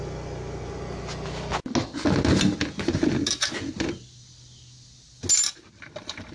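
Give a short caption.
Metal tools and parts clinking and rattling.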